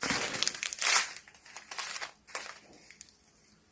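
Small zip-top plastic bag of resin diamond painting drills crinkling as it is squeezed and turned in the hand, the drills shifting inside. The crinkling is loudest in the first second or so, with a few smaller crinkles after.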